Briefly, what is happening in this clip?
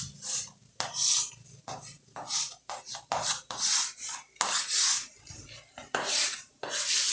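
Chalk scraping on a chalkboard as lines are drawn: a faint series of short strokes, some longer than others, with brief gaps between.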